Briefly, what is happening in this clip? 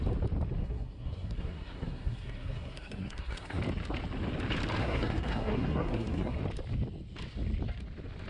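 Wind buffeting the microphone: a loud, rumbling rush with a few short lulls.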